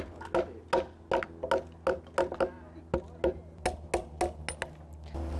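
Hammer blows, about three a second, knocking the waste wood out of a rail cutout in a timber fence post. The blows stop near the end.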